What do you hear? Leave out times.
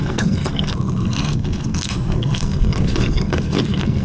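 Close-miked chewing of crispy homemade russet potato fries: irregular crunches and wet mouth clicks, with fingers being licked clean of ketchup.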